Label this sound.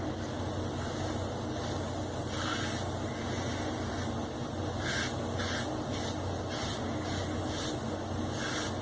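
safety razor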